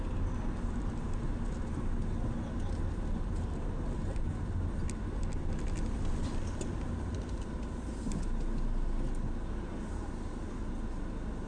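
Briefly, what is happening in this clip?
Car driving, heard from inside the cabin: a steady low rumble of engine and road noise.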